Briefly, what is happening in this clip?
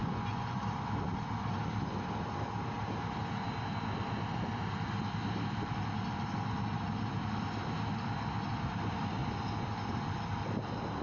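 Claas Lexion 670 combine harvester working through a crop of oats: its engine and threshing machinery run steadily under load, with a steady whine over the rumble.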